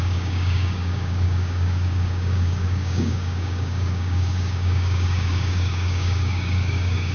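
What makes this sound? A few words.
motor hum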